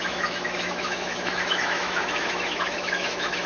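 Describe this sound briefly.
Aquarium water trickling and dripping steadily over a steady low hum of the tank equipment.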